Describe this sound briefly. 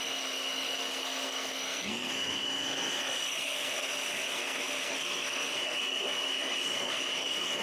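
Simoniz 1650 PSI compact electric pressure washer running, a steady motor-and-pump whine over the hiss of its water spray.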